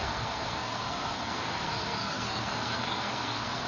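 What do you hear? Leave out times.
Water pouring over a low concrete weir below a floodgate, a steady rushing, with faint high chirps of small birds scattered through it.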